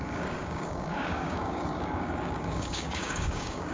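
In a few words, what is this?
fishing reel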